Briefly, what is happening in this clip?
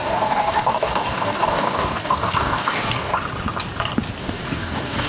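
Liquid poured from a metal kettle into steel tumblers.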